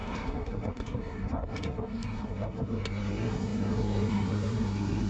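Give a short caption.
John Deere 1010G forwarder's diesel engine running under hydraulic load, with the whine of the crane hydraulics as the grapple swings a bundle of spruce logs onto the load, and scattered knocks of logs settling.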